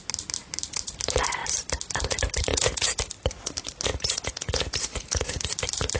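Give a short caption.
Long fingernails tapping quickly on plastic makeup packaging: first a yellow mascara tube, later a glossy black lipstick-style crayon.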